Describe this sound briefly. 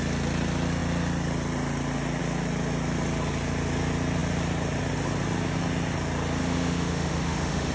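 DR Field & Brush Mower's engine running steadily.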